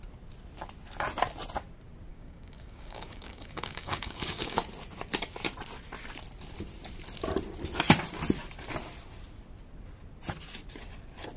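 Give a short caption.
Clear plastic packaging crinkling and rustling as it is handled and pulled open, in irregular bursts with short pauses.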